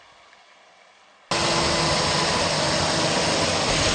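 A faint distant hum, then, about one and a half seconds in, a sudden jump to a loud, steady rush of spraying water and wind, with the whine of a Streamline Thrasher V3 RC jet boat's electric motor and jet pump at speed, heard from a camera mounted on the boat.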